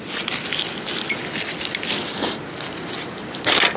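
Dry grass and birch-bark tinder crinkling and crackling as it is handled. About three and a half seconds in comes a loud, sharp scrape: a ferro rod struck to throw sparks onto char cloth and the tinder nest.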